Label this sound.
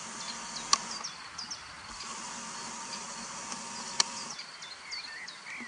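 birds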